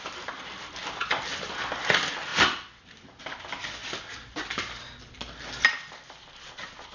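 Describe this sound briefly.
Packing plastic and cardboard rustling and tearing as they are pulled off a folded golf push cart, with irregular clicks and knocks from its frame and wheels being handled.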